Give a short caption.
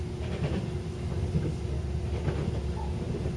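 Passenger train running at speed, heard from inside the carriage: a steady low rumble with a constant hum and irregular knocks and clicks from the wheels on the track.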